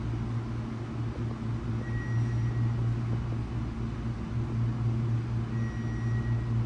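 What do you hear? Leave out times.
Otis hydraulic elevator car travelling down, with a steady low hum throughout.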